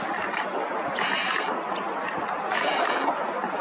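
A camera's built-in zoom motor whirring in two short bursts as the lens zooms out, over faint steady outdoor background hiss, with a few small clicks.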